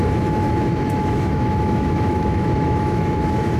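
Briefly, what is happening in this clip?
Steady cabin noise of a Boeing 787 airliner in flight on its approach, the engines and airflow heard as a constant deep rush.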